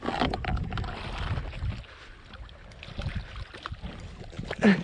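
A big snook thrashing and splashing at the water's surface beside the boat as it is netted, with wind on the microphone. A short shout near the end is the loudest moment.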